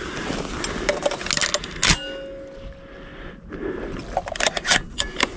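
A series of sharp clicks and clacks, with one louder metallic clink about one and a half seconds in that rings briefly. A quick cluster of clicks follows near the end.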